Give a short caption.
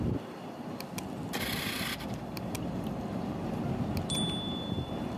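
Light clinks and a short high metallic ring as a knife and an enamel bowl are handled, over a steady low rumble of wind on the microphone.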